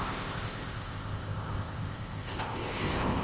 Scheveningen Beach (after dark) - Nocturnal beach
The waves breaking, probably one of the most recorded sounds. But I never actually made a proper recording of it. I accidentally drove past the beach when I realized there were no people and there was no wind. A good opportunity to make a recording. Recorded around 21:30hrs on March 5th, 2014.
Recorded with a Zoom H2 with additional Sound Professionals SP-TFB-2 binaural microphones.